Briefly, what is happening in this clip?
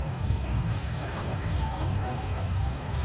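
Insects droning steadily at a high pitch, over a low steady rumble, with a few faint, distant calls.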